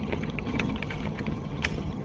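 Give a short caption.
A printed plastic tea sachet crinkling and crackling in the hands as it is worked open at the corner: irregular sharp crinkles throughout.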